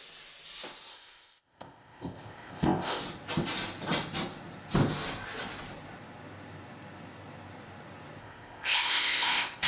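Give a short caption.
Power drill running in two long runs, its motor speeding up and slowing as it works along the shower bench's front edge, after a spell of knocks and handling noise.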